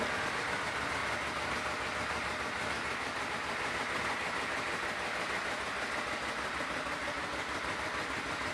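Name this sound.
motorcycle engine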